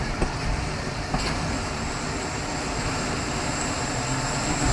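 Passenger train coaches rolling slowly, wheels rumbling on the rails with two sharp clanks from rail joints, heard from a coach window. A low hum grows louder near the end.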